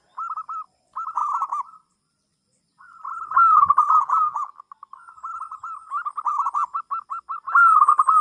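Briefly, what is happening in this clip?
Zebra dove (perkutut) cooing.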